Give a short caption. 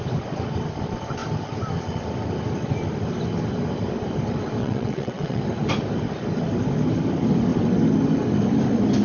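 City street traffic noise, a steady hum of passing vehicles.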